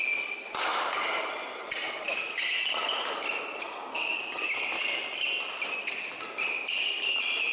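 Badminton doubles rally: rackets striking the shuttlecock in a quick run of sharp hits, ringing in a large hall, with shoes squeaking on the court floor between the hits.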